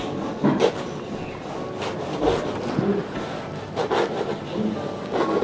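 Pencil drawn lightly across drawing paper: faint scratching rubs in about half a dozen separate strokes as an outline is sketched.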